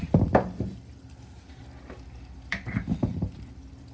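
Handling noises: a few short knocks and rustles in two bursts as baking soda is brought over a glass beaker of vinegar and tipped in, the first burst the loudest.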